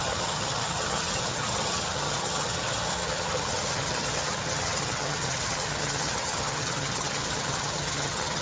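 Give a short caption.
A machine running steadily with a low, even hum throughout.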